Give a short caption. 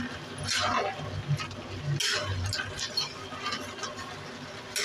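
A spatula scrapes and knocks against a metal pan as a thick mixture of grated carrot and bottle gourd in milk is stirred. The strokes come irregularly, sometimes several in quick succession.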